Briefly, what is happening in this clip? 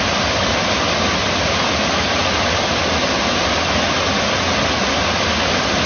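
Small mountain waterfall and stream, running full after rain, with a steady, unchanging rush of water.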